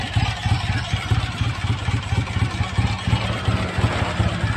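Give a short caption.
BSA A65L parallel-twin motorcycle engine running with a fast, pulsing beat and throttle blips.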